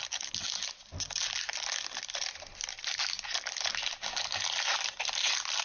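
Foil wrapper of a 2019 Panini Playoff football card pack crinkling and tearing as it is ripped open by hand: a dense crackle with a short lull about a second in.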